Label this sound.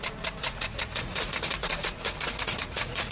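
airsoft gun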